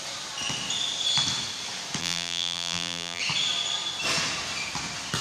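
A basketball bouncing on a painted concrete court during a pickup game: dull thuds at an uneven pace of roughly one a second, mixed with short high-pitched squeaks.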